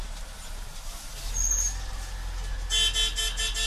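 Inside an Orion VII CNG city bus: the engine's low, steady rumble, with a rapid pulsing beep lasting about a second near the end.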